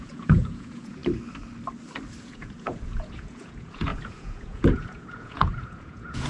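Light knocks and clicks aboard a fishing boat, over water lapping against the hull. A faint steady whine comes in about four and a half seconds in.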